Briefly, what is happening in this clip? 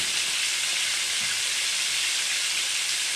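Breaded chicken breasts frying in about half an inch of hot oil at 375°F in an electric skillet, a steady even sizzle.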